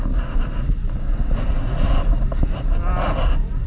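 A steady low background rumble with faint voices in the background.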